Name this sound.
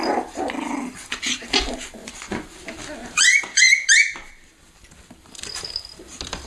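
puppy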